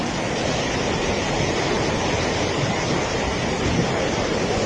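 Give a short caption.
Muddy floodwater rushing down a wadi in spate: a steady, unbroken rushing noise.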